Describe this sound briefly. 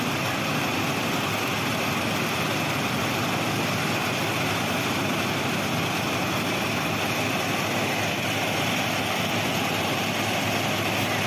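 FRM-85F formation rehabilitation machine working on the track, a steady, loud, heavy mechanical running noise with a deep hum underneath that does not change.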